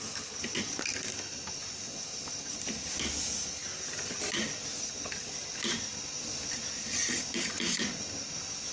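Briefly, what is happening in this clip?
Wires being handled and twisted by hand and fitted into a small wooden switch box.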